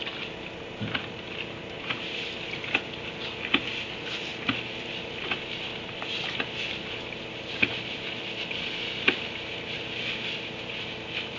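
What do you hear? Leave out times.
A dog barking in a kennel.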